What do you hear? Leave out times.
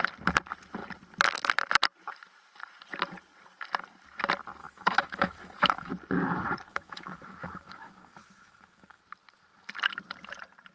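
Ocean whitewash splashing and gurgling around a camera at the water's surface, in irregular splashes with a few sharp knocks.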